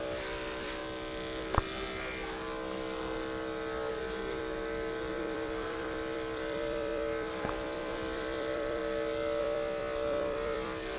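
Corded electric dog-grooming clippers running with a steady buzz as they rough-cut a miniature schnauzer's coat. A single sharp click about two seconds in.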